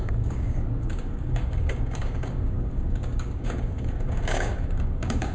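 Irregular plastic clicks and taps of Hess toy trucks being handled and set down on a wooden floor, with a quick cluster of clicks near the end.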